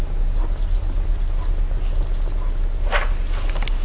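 High, thin insect-like chirping, a short pulsed chirp repeating roughly every 0.7 seconds over a low steady hum. A brief rustle of handling comes about three seconds in.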